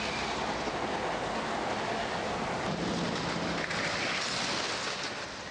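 Wooden roller coaster train running along its wooden track: a steady, loud rumble of the wheels on the track.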